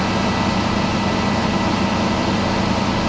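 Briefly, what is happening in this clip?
A fire engine's engine running steadily at the scene.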